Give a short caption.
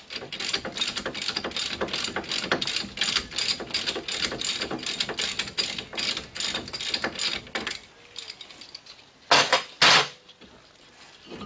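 Hand ratchet clicking rapidly as it backs out a rusty 18 mm caliper bracket bolt, in two long runs with a short pause between.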